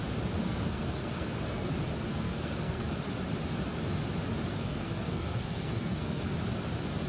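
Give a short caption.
Shallow stream running over rocks and pebbles: a steady, even rush of water.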